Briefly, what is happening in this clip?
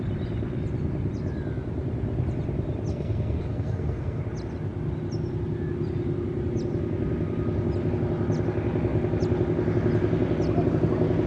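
Brill Model 75 railcar's engine running as it pulls away and draws nearer, growing steadily louder, with birds chirping throughout.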